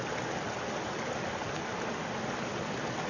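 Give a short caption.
Shallow river running over rocks: a steady rush of water, with scattered light clicks and rustles on top.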